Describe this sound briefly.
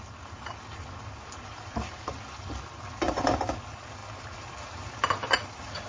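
A spatula stirring and scraping in a wok, clinking against its sides, over a steady simmer and light sizzle of sauce.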